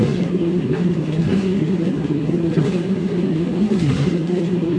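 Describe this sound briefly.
Airbus A320 heard from inside the cabin while taxiing. The engines give a steady, even drone, and the wheels rolling over the taxiway add irregular soft thumps.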